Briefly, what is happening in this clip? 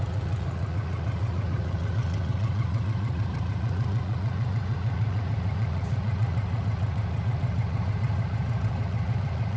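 Yanmar 4CHK four-cylinder marine diesel engine running steadily at an even speed during a test run, with no revving.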